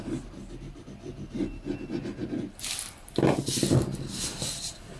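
Tape runner drawn along a cardstock strip, a soft rubbing, then cardstock panels handled and slid over a craft mat, with a couple of sharper knocks about three seconds in.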